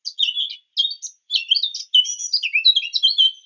Sound effects > Animals
A morning recording of an Eurasian Blackcap. Edited in Rx11.
nature, songbird